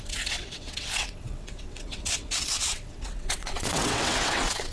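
Wooden match scraped several times against a matchbox's striking strip, catching about four seconds in with a hissing flare that lasts about a second.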